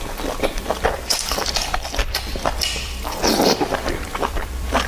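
Close-up eating sounds: wet chewing with irregular lip smacks and mouth clicks as a piece of sauce-coated food is drawn in and chewed.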